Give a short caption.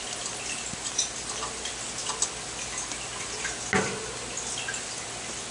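Pet rat moving about on a wire-mesh cage shelf beside a ceramic food bowl: faint scattered clicks and small taps.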